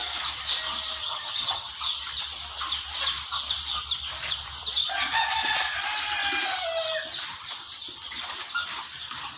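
A flock of chickens clucking and calling faintly in a wire-mesh poultry house. About five seconds in, one longer call of about two seconds, falling slightly in pitch, stands out, most likely a rooster crowing.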